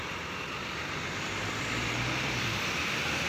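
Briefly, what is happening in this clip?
Tour coach moving slowly past close by, its diesel engine running, with horn toots sounding over it.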